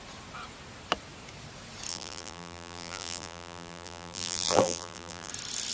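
Fishing reel's drag clicking in rapid bursts as a hooked fish pulls line off against a lightly set drag. A single sharp click about half a second in, and a knock near the end.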